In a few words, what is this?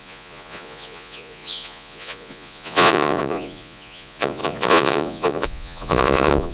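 tap water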